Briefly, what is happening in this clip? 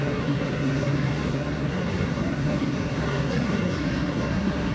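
Diesel engines of single-drum road rollers and a motor grader running steadily at close range.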